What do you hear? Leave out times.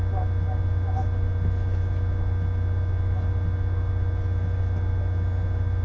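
Steady low electrical hum.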